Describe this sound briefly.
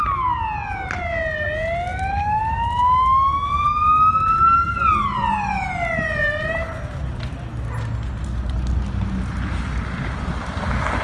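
Fire engine siren wailing.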